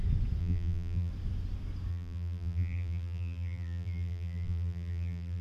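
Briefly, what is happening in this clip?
Outdoor ambience.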